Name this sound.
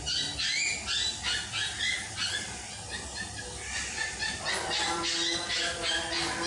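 bird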